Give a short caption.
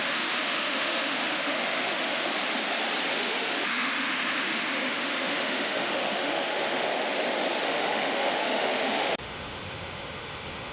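Waterfall pouring steadily, a constant loud rushing hiss. The sound changes abruptly several times.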